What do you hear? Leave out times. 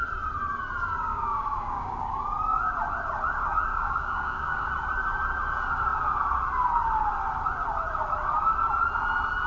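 Wailing emergency-vehicle siren, each cycle rising quickly, holding high.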